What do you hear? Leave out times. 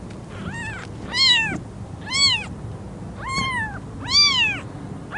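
Newborn kitten mewing, high-pitched and repeated.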